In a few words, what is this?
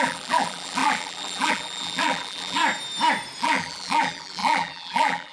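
dog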